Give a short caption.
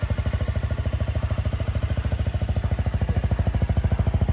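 Honda CRF250L Rally's single-cylinder four-stroke engine idling steadily, its level rising and falling a little over the stretch.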